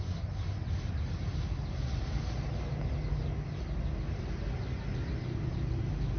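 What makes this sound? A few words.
cement scraping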